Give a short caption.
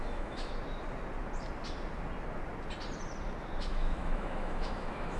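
Small birds chirping in short, scattered calls over steady outdoor background noise.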